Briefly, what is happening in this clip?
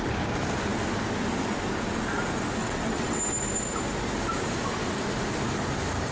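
Steady city street traffic: cars and a pickup truck driving through an intersection, with a few brief louder swells as vehicles pass.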